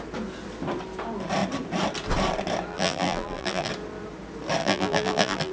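Paintbrush scrubbing oil paint onto a stretched canvas in quick scratchy strokes: one spell about a second in, and a shorter one around four and a half seconds in.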